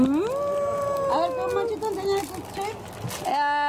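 A person's high voice sliding up into a long drawn-out vowel held for about two seconds, then near the end a lower voice holding another steady vowel.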